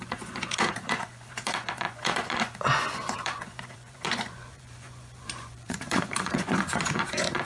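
Irregular plastic clicks and taps from hands and a screwdriver working on a Hoover WindTunnel upright vacuum's plastic housing, over a faint steady low hum.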